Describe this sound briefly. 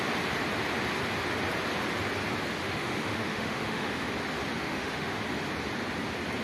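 Steady rain falling over an open stadium, an even hiss.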